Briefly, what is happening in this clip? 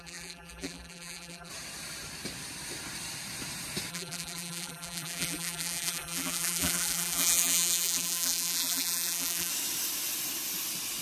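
Two steam locomotives double-heading a passenger train pass close by.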